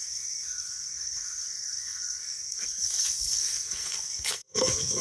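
Steady high-pitched chirring of forest insects, with a few soft clicks and rustles from the leaf litter; the sound cuts out for a moment near the end.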